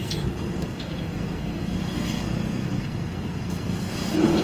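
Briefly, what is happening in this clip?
Steady rumble of road traffic.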